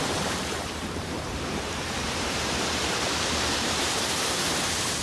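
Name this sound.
ocean waves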